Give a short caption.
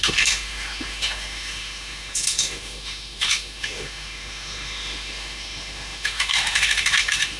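Typing on a computer keyboard: irregular single keystrokes and short runs of keys separated by pauses.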